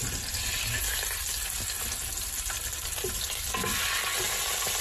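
Raw cockerel portions sizzling in hot oil and bacon grease as they are laid into the pan to brown. The sizzle steps up louder near the end as another piece goes in.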